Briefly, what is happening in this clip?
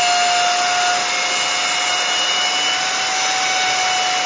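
Electric plunge router running at a steady high-pitched whine while its straight bit cuts a rectangular mortise into a wooden board.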